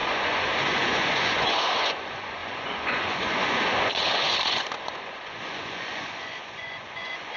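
Airflow rushing over the microphone in paraglider flight, swelling louder twice, about one and a half and four seconds in. From about five and a half seconds in, a flight variometer sounds a row of short, evenly spaced high beeps, its signal that the glider has begun to climb in rising air.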